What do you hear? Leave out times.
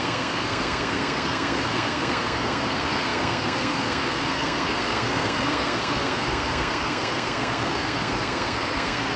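Heavy rain falling steadily, a constant even hiss.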